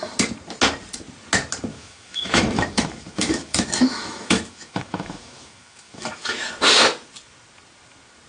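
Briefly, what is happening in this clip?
Irregular clicks and taps of small plumbing fittings being handled and pushed onto a pipe stub at the floor, with rubbing and rustling between them.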